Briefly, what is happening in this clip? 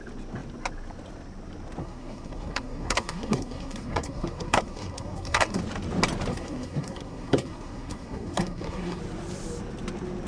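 Cab interior of a 2002 GMC Sonoma ZR2 with its 4.3-litre V6 running steadily at low speed on a rough dirt trail. Frequent, irregular sharp knocks and rattles come from the truck bouncing over ruts and potholes.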